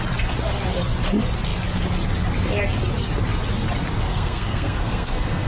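Low, steady background noise with faint distant voices and a few light clicks.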